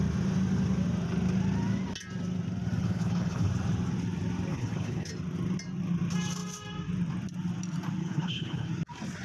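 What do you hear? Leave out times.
Roadside street traffic: a steady hum of passing vehicles.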